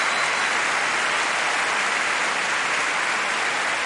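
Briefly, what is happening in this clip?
An audience applauding, steady and sustained.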